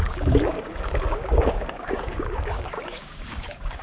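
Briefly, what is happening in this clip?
Small fishing boat on the water.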